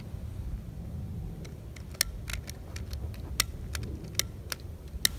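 Dry twigs snapping and popping at a small steel wood-burning camp stove: irregular sharp cracks, four of them much louder than the rest, a few with a brief metallic ring after them. A low rumble of wind on the microphone runs underneath.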